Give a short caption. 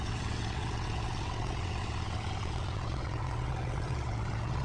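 Farmtrac 45 tractor's turbocharged diesel engine running steadily while pulling a harrow, a deep even drone that holds the same speed throughout.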